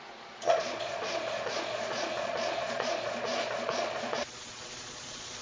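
Small high-pressure air compressor running, filling the arrow airgun's air reservoir towards 300 bar, with a held tone and a fast regular pulsing. About two-thirds of the way through, the sound changes abruptly to a steady even hiss.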